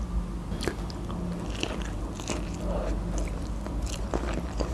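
A person chewing sushi, with scattered soft wet mouth clicks and smacks at an irregular pace.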